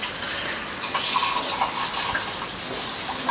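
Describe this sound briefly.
Gerbil scurrying and scratching in loose wood-shaving bedding, a light patter of small rustles.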